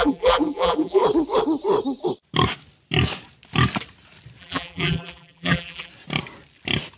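Gorilla giving a fast series of short rising-and-falling hoots, which stop about two seconds in. Then a pig grunts, a string of short, coarse grunts, about nine, spaced at roughly two a second.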